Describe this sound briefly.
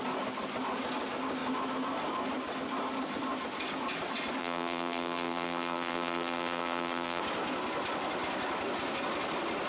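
Steam roller moving along under its own steam, a steady mechanical clatter with steam hiss as it rolls over gravel.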